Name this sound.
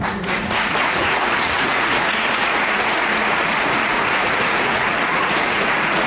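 audience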